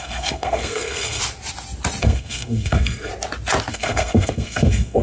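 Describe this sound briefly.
Cardboard packaging handled by hand: scattered taps, scrapes and rubbing of card as a small inner box's flap is pried open.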